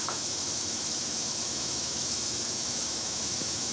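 Onion and garlic frying in hot oil in a nonstick pan, a steady sizzling hiss. There are two faint clicks just after the start.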